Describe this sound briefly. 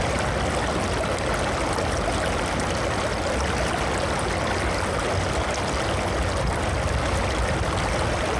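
Water flowing steadily, an even rush of running water like a stream, holding at the same level throughout.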